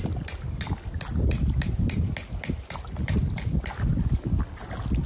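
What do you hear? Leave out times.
Wind rumbling on the microphone.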